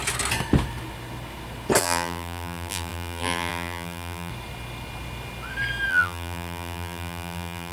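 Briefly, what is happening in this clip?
Kitten jumping down from a wooden shelf in a wire cage: scrabbling and knocks on the wood.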